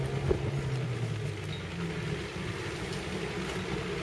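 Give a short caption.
Nissan Patrol 4x4's engine running steadily at low revs as it crawls along a muddy track.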